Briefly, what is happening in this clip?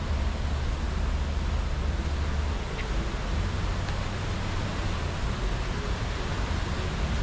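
Steady rushing noise of a waterfall, even and unbroken, with a deep rumble underneath.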